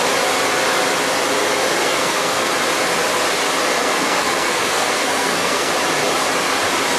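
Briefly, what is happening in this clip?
Silverbird handheld blow dryer running at its highest fan speed on the warm setting.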